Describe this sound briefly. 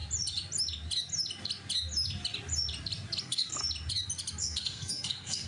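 Long-tailed shrike (cendet) singing in imitation of tree sparrow chatter.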